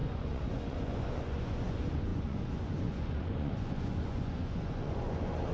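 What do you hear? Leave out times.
Motorcycle riding along, wind buffeting the microphone over the steady running of the engine.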